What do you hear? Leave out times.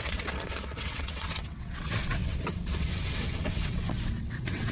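Paper food wrappers, bag and a cardboard box rustling and crinkling as they are handled, with scrapes and small sharp clicks.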